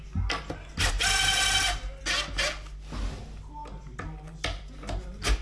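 Cordless impact driver (Festool TID 18) driving screws into wood in two short bursts about four seconds apart, each buzzing for under a second. Light knocks and taps from handling the boards come in between.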